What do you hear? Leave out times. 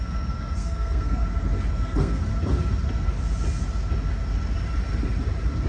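Freight train of coal hopper cars rolling past.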